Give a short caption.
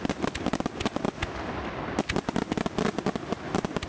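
Aerial fireworks display: a dense, near-continuous barrage of shell bursts and crackling.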